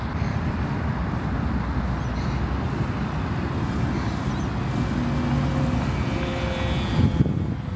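HobbyKing Bixler model plane's electric motor and propeller buzzing faintly as it flies overhead, under a steady low rumble. A brief bump about six and a half seconds in.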